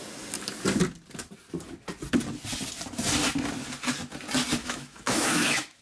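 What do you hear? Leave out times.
Packaging of trading card boxes being handled and opened: plastic wrap and cardboard crinkling and tearing in irregular bursts.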